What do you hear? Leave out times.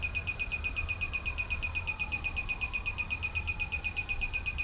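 Ninebot One E+ electric unicycle beeping rapidly and steadily, one high pitch in quick even pulses, while its power button is held down: part of its power-button system-reset sequence, with the red LEDs flashing.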